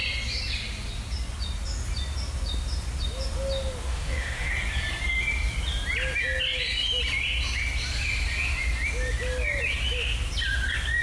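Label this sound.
birds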